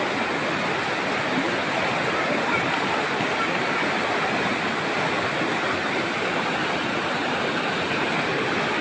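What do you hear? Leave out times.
Steady rushing of a fast, swollen river in flood.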